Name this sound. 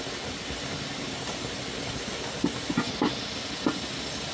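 hiss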